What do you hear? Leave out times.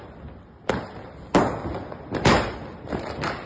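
Firecrackers and fireworks going off: many sharp bangs in quick, irregular succession, some overlapping.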